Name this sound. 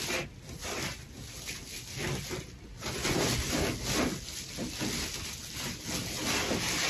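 ribbon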